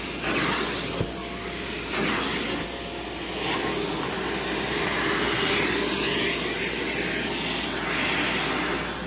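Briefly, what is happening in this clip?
Shark Stratos bagless upright vacuum running with suction through its hose and handle while it is worked over a fabric couch.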